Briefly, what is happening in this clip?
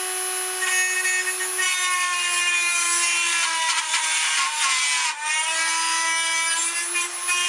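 A homemade rotary-burr grinding jig's electric motor runs with a steady high whine while a flat forged metal pattern is pressed against the spinning burr, with a rasping grinding noise.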